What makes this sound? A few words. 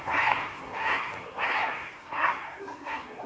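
gorilla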